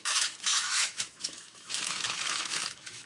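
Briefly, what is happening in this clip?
Plastic food bags crinkling and rustling in irregular bursts as shredded cheese is poured from a bulk bag and packed into smaller bags.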